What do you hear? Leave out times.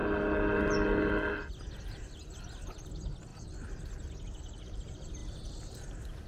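Small birds chirping at dawn.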